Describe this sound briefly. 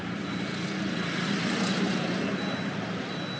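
A motor vehicle going past.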